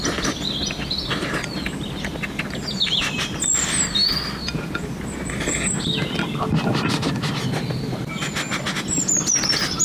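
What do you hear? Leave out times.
Mukbang eating of spicy noodles and chilli peppers: slurping and chewing.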